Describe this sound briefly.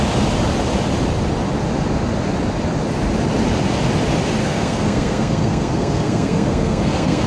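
Ocean surf breaking against a rocky shore.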